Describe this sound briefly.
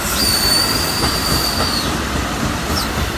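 NJ Transit multilevel coaches passing on the track, wheels rumbling and clacking along the rails, with several short high-pitched wheel squeals.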